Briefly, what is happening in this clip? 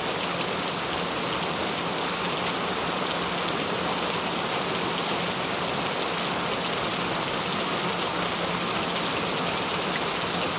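Steady rain falling: an even hiss of drops with scattered small drip ticks, unchanging throughout, over a faint low steady hum.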